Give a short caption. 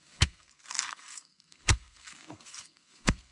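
A knife chopping into a plant stem near the ground.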